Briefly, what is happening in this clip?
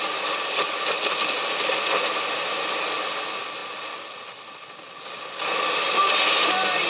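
Homebrew regenerative receiver's loudspeaker giving a rushing hiss of static as it is tuned across the band.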